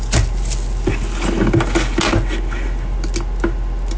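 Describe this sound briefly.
Crinkled plastic wrap crackling and rustling as hands press it down flat over a wet watercolour page, in irregular soft crackles.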